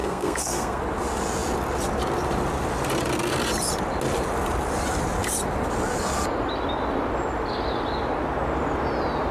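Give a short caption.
Small brushed electric motor and geared drivetrain of an Axial Honcho 1/10-scale RC crawler running slowly.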